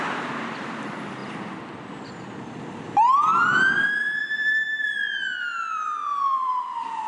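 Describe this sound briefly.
Fire engine's siren wailing.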